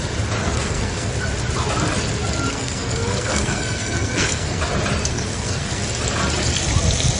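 Garden hose spray nozzle misting water over potted bonsai trees, a steady hiss of fine spray falling on the leaves, moss and wet concrete.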